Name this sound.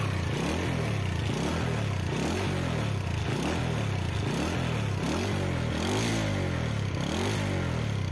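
motorcycle engine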